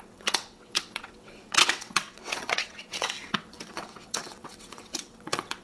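Foil seal being peeled and torn off the top of a Pringles can: irregular crinkling and sharp crackles of the foil membrane.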